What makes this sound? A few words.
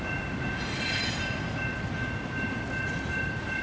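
freight train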